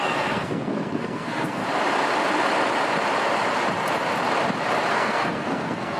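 Steady vehicle rumble and hiss from a fire engine's diesel running in the firehouse bay, mixed with city street traffic; it grows louder about one and a half seconds in.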